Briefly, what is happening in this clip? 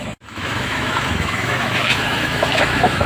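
Small motor scooter engine running as the scooter is ridden up a ramp of loose wooden planks, the boards knocking and clattering under the wheels.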